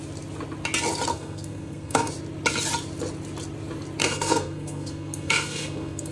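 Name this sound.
stirring spoon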